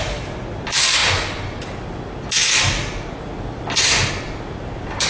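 Five short scraping strokes from hand work at the foot of a steel stair-railing post, one every second or so, each starting sharply and fading quickly.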